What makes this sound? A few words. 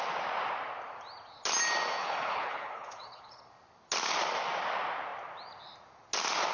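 pistol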